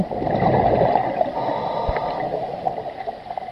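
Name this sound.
scuba bubbles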